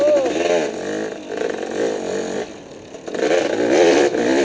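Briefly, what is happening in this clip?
Dirt bike engine revving in repeated bursts as the throttle opens and closes, the pitch rising and falling, with short quieter dips between bursts.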